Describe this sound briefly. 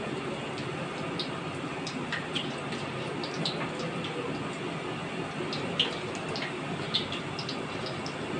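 Hot oil in a large aluminium pot sizzling as pakora batter is dropped into it by hand, with a steady hiss.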